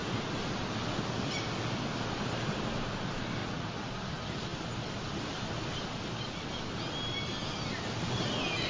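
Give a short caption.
Ocean surf washing steadily on the shore, with seagulls calling over it.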